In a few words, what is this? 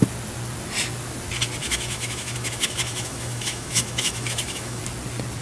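paintbrush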